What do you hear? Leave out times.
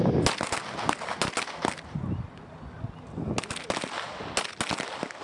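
M17 9 mm pistols firing on a range line.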